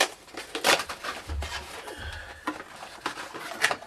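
Hands handling film disc cases and cardboard packaging: an irregular string of clicks, taps and rustles, with a couple of dull thumps about halfway through.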